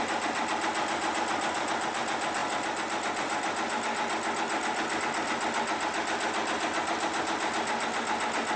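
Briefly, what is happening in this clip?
Hightex 733PLC CNC pattern sewing machine stitching thick lifting-sling webbing. A few quieter clicks and knocks come first.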